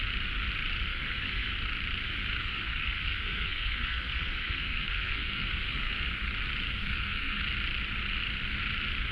北投區關渡里, Taipei City - Frogs sound
Traffic Sound, Environmental sounds, Birdsong, Frogs, Running sound, Bicycle through
Binaural recordings